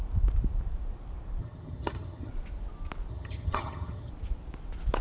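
Three sharp pops of a tennis ball being hit, about a second and a half apart, over a steady low rumble of wind on the microphone.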